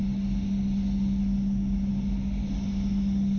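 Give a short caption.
Spray gun hissing as it sprays clear coat onto a bumper, over the steady hum of the spray booth's air system.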